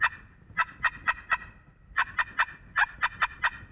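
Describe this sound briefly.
Wild turkey yelping.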